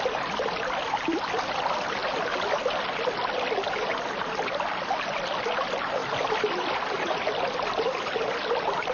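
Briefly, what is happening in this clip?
Steady trickling water, an even splashing hiss with no pauses or changes.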